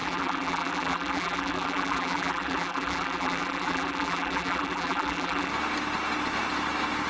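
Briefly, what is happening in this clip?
The diesel engine of a Kleemann Mobirex EVO 110 tracked impact crusher running steadily as the machine drives onto a lowboy trailer.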